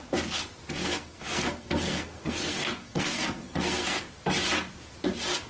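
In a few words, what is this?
card scraping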